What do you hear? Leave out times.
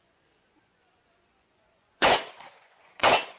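Two sharp clicks from a Glock pistol as a fresh magazine is seated and the gun readied during a fast reload.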